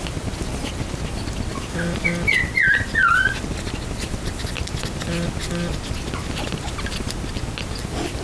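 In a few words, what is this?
puppy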